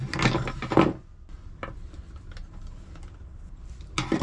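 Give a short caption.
Clicks, scrapes and light taps of lead came and glass being pressed and worked into a wooden jig by hand and with a small tool.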